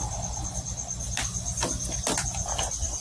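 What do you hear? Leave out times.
Crickets chirping in a steady, high, evenly pulsed trill, with a few sharp plastic clicks from a clear plastic tub being handled.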